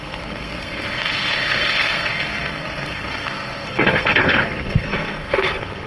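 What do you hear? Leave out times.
Chopped onions sizzling in hot oil in an aluminium pot.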